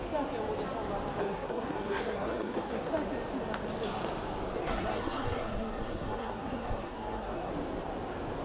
Berlin, Friedrichstr., bookstore - christmas bookstore
surprisingly less crowded bookstore, about 2h before closing time
(Sony PCM D50)